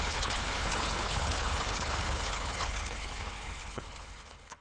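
Compact car's engine idling: a steady rumble with a few light ticks, fading down over the last second and cutting off just before the end.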